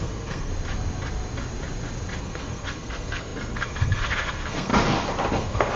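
Watercolour brush tapping and stroking on paper: faint light ticks a few times a second, then louder scratchy brush strokes in the last two seconds or so.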